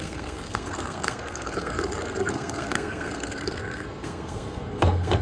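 Hot water poured in a stream onto instant coffee granules in a mug, splashing and frothing as the mug fills. A short, loud thump comes near the end.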